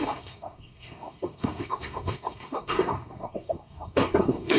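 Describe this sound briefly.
Chickens clucking in the background, in short scattered calls, with a few sharp knocks from handling a knife, a plastic basin and a wooden chopping board.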